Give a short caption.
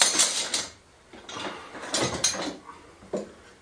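Metal F-clamps being loosened, pulled off and swapped on a wooden cabinet frame: an irregular run of metallic clanks, clicks and rattles with knocks against the wood.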